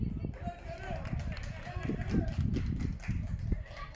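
Voices calling out on an outdoor football pitch during a youth match, in short scattered calls over a loud, uneven low rumble.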